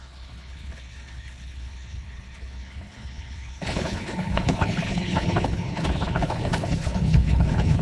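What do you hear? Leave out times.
Small utility vehicle's engine running as it drives along a rough dirt track.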